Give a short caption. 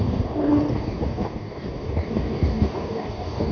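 Two EMU local trains running along the platform on parallel tracks: a steady, loud rumble and clatter of steel wheels on the rails.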